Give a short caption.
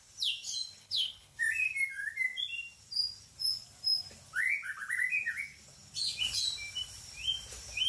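White-rumped shama (murai batu) singing: varied clear whistled phrases, some notes gliding up and down, mixed with quick runs of sharp high notes, in phrases with short pauses between them.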